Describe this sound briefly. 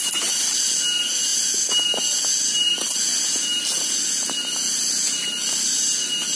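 Chorus of forest insects.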